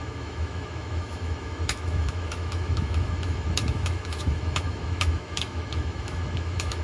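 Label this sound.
utensils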